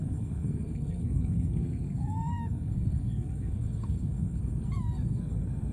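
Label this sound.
monkey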